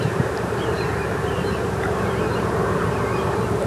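Passing container ship's engines giving a steady low drone with a constant hum, and faint bird chirps over it.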